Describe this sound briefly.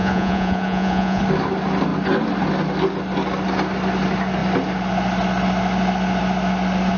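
John Deere 120 excavator's four-cylinder turbo diesel engine running at a steady speed.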